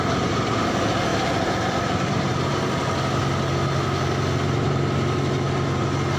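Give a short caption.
A fishing boat's engine running steadily, a constant low hum that does not change.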